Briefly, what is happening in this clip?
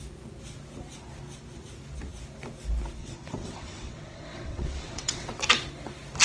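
Terrycloth towel rustling and rubbing against a dog's wet fur as it is dried by hand, in a few short scattered bursts over low handling rumble.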